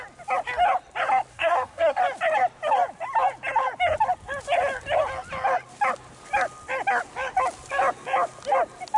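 Beagles baying on a rabbit's track, a steady run of short, pitched yelps about two or three a second, the calls of more than one hound overlapping: the hounds are running the scent line through the briars.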